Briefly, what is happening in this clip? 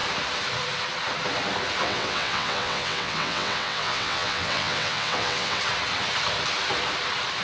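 Water splashing and spraying continuously as a gorilla churns and sweeps its arms through a shallow plastic paddling pool.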